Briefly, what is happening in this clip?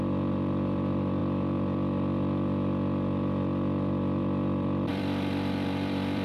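Suzuki outboard motor running at a steady, unchanging speed, pushing an inflatable boat along the river.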